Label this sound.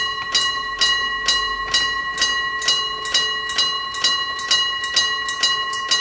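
crossing bell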